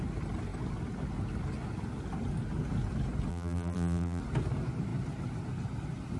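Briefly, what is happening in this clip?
Outboard motor driving a small aluminium boat at speed, a steady hum with wind and water noise.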